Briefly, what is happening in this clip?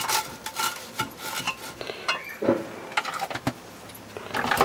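Metal pots and kitchen utensils clinking and knocking as a small pot is handled on a clay stove, in scattered short clinks, some ringing briefly.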